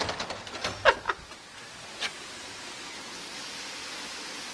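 A few sharp knocks and a brief call in the first second or so, then a steady, even hiss of water.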